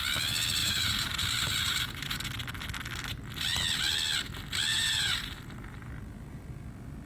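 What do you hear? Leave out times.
Pneumatic syringe prototype in action.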